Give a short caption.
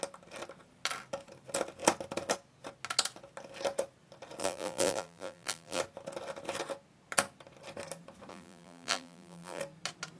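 Irregular small clicks, taps and light scraping from cordless drill gearbox parts being handled: a metal pick working inside the plastic ring-gear housing.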